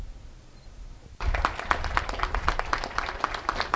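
A low hum on the recording, then, about one and a half seconds in, an audience starts clapping in scattered, irregular claps.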